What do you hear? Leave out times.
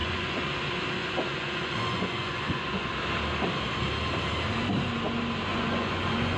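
Sawmill band saw running steadily as it rips lengthwise through a large, soft-wooded log: a dense, even machine noise with a steady hum and scattered light knocks.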